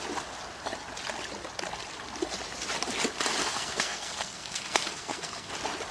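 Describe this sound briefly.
A dog wading through a shallow, muddy stream.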